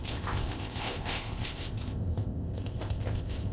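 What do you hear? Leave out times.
Hands squishing and kneading raw ground-beef meatloaf mixture in a baking pan lined with aluminium foil, the foil crinkling under it, irregular and on and off.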